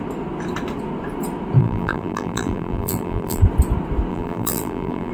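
A rolling pin working over stuffed dough balls, giving faint irregular clicks and soft taps, with a few low thuds around the middle, over a steady low hiss.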